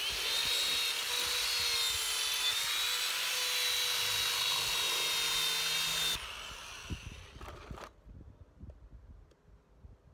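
Handheld power drill spinning up and running at a steady high whine for about six seconds as it bores into the top of the truck cab. It then drops lower and stops about seven and a half seconds in.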